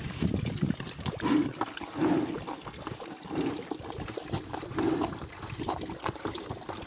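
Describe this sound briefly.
Gir cows slurping whey from a plastic bucket held up to their muzzles: wet sucking and lapping in an irregular rhythm, with small knocks now and then.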